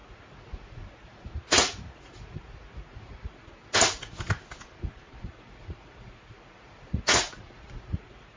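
Nail gun firing three sharp shots a couple of seconds apart, driving nails into the side of a wooden drawer box, with light handling knocks between shots.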